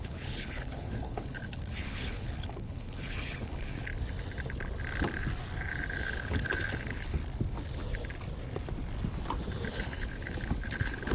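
Spinning reel clicking and whirring in short spells while a hooked lake trout is fought on light tackle, over a steady low rumble.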